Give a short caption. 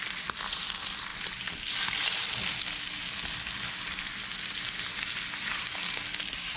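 Florida spiny lobster tails sizzling in hot olive oil in a stainless steel skillet.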